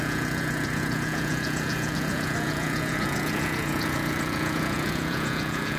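Small petrol engine of a LUKAS hydraulic rescue power unit running steadily, driving the pump for the jaws-of-life tools. Its note changes for a second or two around the middle.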